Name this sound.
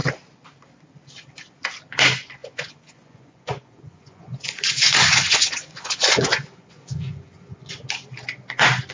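card pack wrapper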